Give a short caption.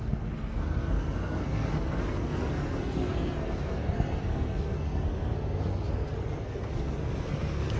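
Steady low rumble of city traffic.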